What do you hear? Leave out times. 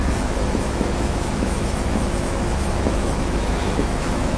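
Marker pen writing on a whiteboard: faint scratching strokes over a low, steady room hum.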